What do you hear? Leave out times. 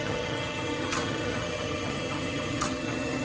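Dodge Caliber's engine running with a steady hum.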